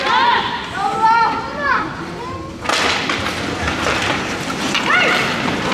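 Young players' high-pitched voices calling out across an ice rink. About three seconds in, a sudden scraping hiss of skate blades on the ice sets in, with sharp clacks of sticks and puck, and another short shout comes near the end.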